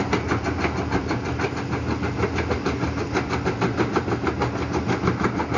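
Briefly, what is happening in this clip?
Kobelco excavator's diesel engine running under load while its hydraulic crusher bucket crushes stone, a steady fast clatter of rock being broken in the jaw.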